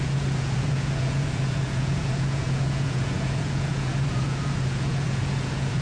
Listening through a high window at the back of the mill. Radio in the background. Walking Holme
Kirklees, UK, 20 April 2011, 11:14